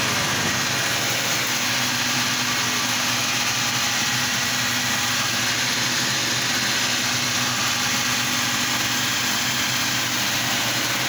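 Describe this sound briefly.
An atta chakki flour mill powered by a 15 hp electric motor, running continuously. It makes a steady, unbroken machine drone with a hiss of air through the cyclone and pipes.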